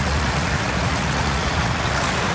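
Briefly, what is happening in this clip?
Wind on the microphone, a steady low rumble, over a faint wash of small waves on a pebble shore.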